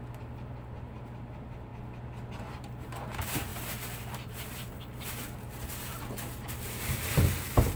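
A Maltese puppy being held and handled: rustling, scuffing and scratching of fur and hands, starting about two and a half seconds in and running for several seconds, with a few sharp knocks near the end. A steady low hum sits underneath.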